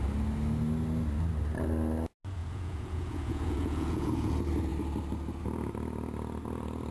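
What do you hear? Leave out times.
Rally car engines running as a queue of cars rolls slowly past one after another, with occasional revs rising and falling.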